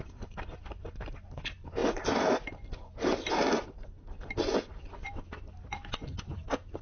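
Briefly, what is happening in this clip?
Close-miked eating of noodles.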